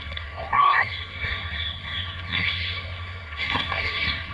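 A single short, high-pitched animal call that rises and then falls in pitch, about a second in, over faint scattered chirping calls.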